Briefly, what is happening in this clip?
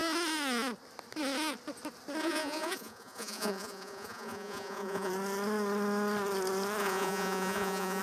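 Honeybees buzzing around an open hive, with bees flying close to the microphone in loud buzzes whose pitch wavers.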